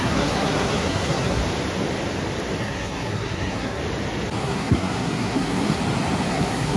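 Fast, swollen river rapids: a steady rush of whitewater over rocks, with one brief knock a little past halfway.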